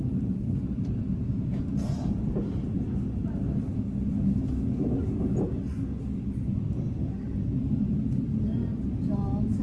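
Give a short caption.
Steady low rumble of a moving passenger train carriage running on the rails, heard from inside the carriage.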